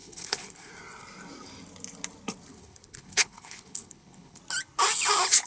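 Small black latex balloon being stretched and worked between the fingers, with a few sharp rubbery snaps and squeaks. About five seconds in comes a louder rush of breath as he tries to blow into a balloon that will not inflate.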